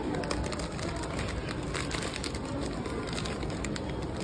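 Soft crinkling of tissue paper and a cellophane bag as a bag of foil-wrapped chocolate truffles is lifted out of a paper gift bag, a run of small irregular crackles.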